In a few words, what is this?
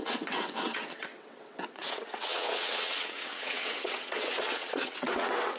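paper bag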